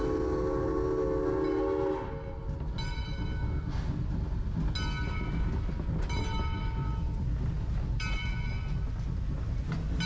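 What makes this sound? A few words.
steam locomotive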